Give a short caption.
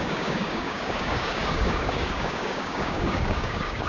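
Sea waves washing and splashing against shoreline rocks in a steady surge, with wind gusting on the microphone.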